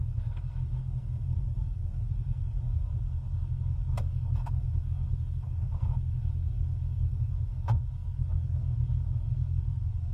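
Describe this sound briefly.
Boat engine running steadily at slow cruising speed: a deep, even rumble, with a few light clicks and knocks now and then.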